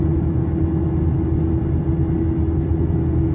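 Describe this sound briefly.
Cabin noise of a Boeing 737-800 in flight: the steady drone of its CFM56-7B turbofan engines with a strong even hum, heard through the cabin wall.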